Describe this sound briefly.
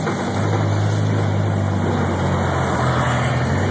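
A vehicle engine running steadily under a loud, even rushing noise.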